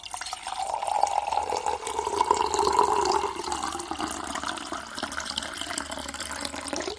Sound effects > Objects / House appliances
Pouring water into a glass
Sound of water being poured into a glass. Recorded by me in a quiet environment with clear, close-up audio.
kitchen, fill, glass, water, liquid, pouring